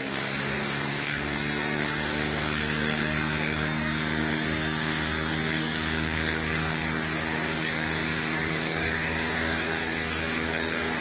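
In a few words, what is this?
tractor engine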